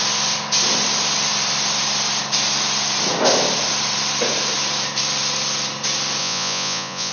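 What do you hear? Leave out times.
Gravity-feed compressed-air paint spray gun hissing as it sprays metal paint, in long stretches broken by brief gaps.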